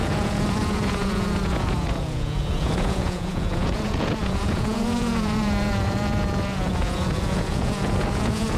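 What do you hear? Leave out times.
Multirotor drone's electric motors and propellers buzzing loudly close to the microphone, the pitch rising and falling continuously as the drone holds its position and slowly descends.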